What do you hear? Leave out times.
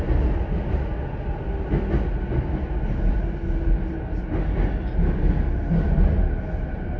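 E233-1000 series electric train with Mitsubishi IGBT-VVVF traction equipment, heard from inside the car as it slows into a station.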